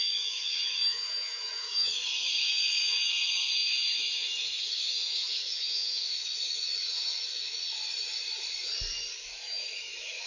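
Electric kitchen mixer running steadily at full speed: a high-pitched motor whine.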